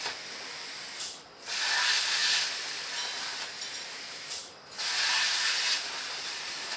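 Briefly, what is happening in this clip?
CNC plasma cutter torch hissing steadily as its 37-amp arc cuts through steel plate.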